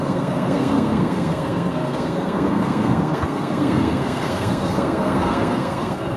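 Sea-Doo jet ski engines running steadily as one jet ski pulls away from the dock, with water churning from its jet.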